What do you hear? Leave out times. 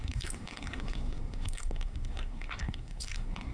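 Close-miked chewing of a crunchy snack: a run of crisp crunches and crackles.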